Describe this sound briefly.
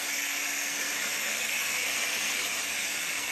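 Countertop blender starting suddenly and running steadily, blending liquid egg whites into a froth: an even motor whir with a low steady hum underneath.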